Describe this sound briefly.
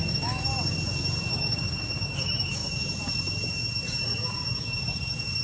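Steady, high-pitched insect drone, two unbroken tones one above the other, over a low rumble.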